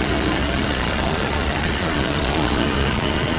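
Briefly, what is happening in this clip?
CNC knife-cutting machine running as it cuts upholstery canvas: a steady mechanical hum and whir over a constant low drone, with a faint steady tone that fades in and out.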